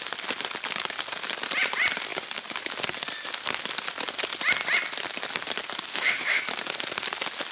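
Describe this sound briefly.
Steady rain falling on the forest leaves.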